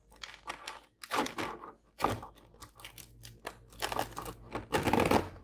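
Handling noise at a table: irregular crinkling, rustling and light clicks of packaging and plastic parts being moved about, with a longer, louder rustle about four and a half seconds in.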